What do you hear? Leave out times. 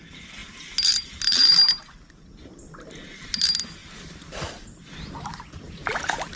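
Spinning fishing reel cranked in several short bursts of whirring with a high gear whine, as a lure is retrieved.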